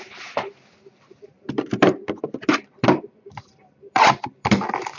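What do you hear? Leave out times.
Plastic wrapping crinkling and crackling in the hands as sealed trading card boxes are handled and unwrapped, with cardboard boxes scraping and knocking against each other and the table.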